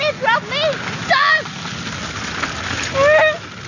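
Shopping trolley rolling fast downhill on a paved path, its wheels and wire frame rattling in a steady rumble, with children's short, high-pitched yells over it in the first second and a half and again a little past three seconds.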